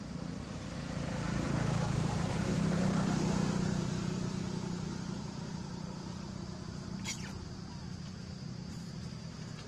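A motor vehicle passing, its low engine hum swelling and then fading over a few seconds. A single sharp click about six and a half seconds in.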